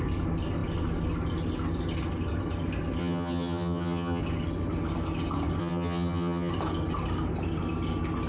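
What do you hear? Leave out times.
Aquarium filter running: a steady low hum with water trickling and dripping into the tank.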